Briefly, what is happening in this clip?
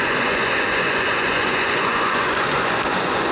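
Hot-air rework station blowing a steady hiss of air onto a chip while its solder melts, with a faint steady whine from the station's blower.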